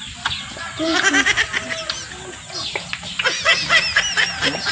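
Farmyard poultry and birds calling, a busy run of quick clucks and high chirps starting about a second in and thickening toward the end, alongside close chewing of crisp wax apple.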